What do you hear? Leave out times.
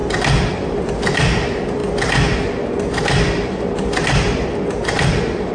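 FUZE semi-automatic double-sided tape applicator running with a steady hum.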